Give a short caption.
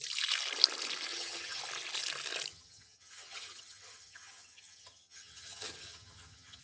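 Sand-cement mix crumbled and sifted by hand in a bucket.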